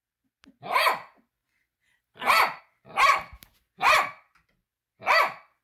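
A pet dog barking five times, single short barks roughly a second apart.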